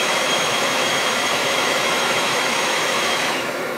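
Dell Latitude 7390 laptop cooling fan running as a steady airy hiss with a thin whine, then spinning down near the end as the laptop goes to sleep, the whine falling in pitch and the hiss dropping away. The fans run almost non-stop even under light use, which the owner complains of.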